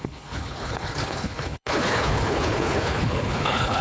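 Heavy rain beating on a car's roof and windshield, heard from inside the cabin, with a few sharp drop impacts in the first part. After a short break the rain noise comes back louder and denser.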